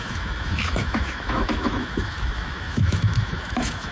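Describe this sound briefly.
Ferro rod being struck to light a fire.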